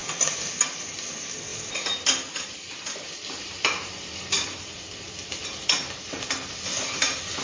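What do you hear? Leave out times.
Chopped onions sizzling as they sauté in hot ghee in a steel pressure cooker. A metal slotted spoon scrapes and clinks against the pot again and again as they are stirred.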